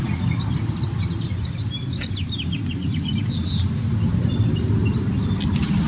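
Outdoor ambience: a steady low background rumble with small birds chirping, a quick run of chirps in the middle and a couple of short high whistles.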